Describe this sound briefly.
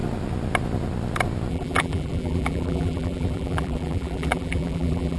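Underwater ambience over an oyster reef: a steady low rush of water noise with about ten sharp clicks at irregular intervals.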